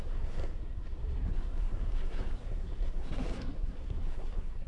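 Coach bus driving, heard from inside its cabin: a steady low rumble of engine and road noise.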